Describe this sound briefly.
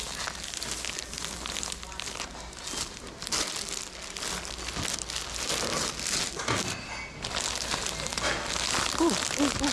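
Clear plastic bags of folded linens crinkling and rustling in a run of short crackles as they are picked up and handled.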